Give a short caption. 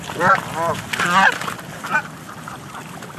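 Geese honking.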